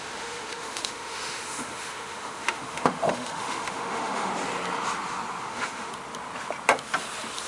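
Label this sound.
ambient hum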